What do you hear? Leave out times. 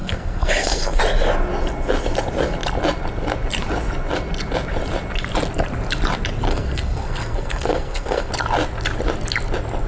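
Close-miked eating by hand: chewing, lip smacks and swallowing of kadi-soaked rice and pakoras, with the squish of fingers mixing rice on a steel plate.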